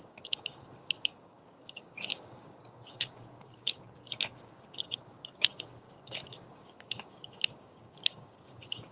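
Charcoal briquettes clicking and clacking as they are set down by hand and leaned against each other on the charcoal grate of a Weber kettle grill. The light, sharp knocks come irregularly, about once or twice a second.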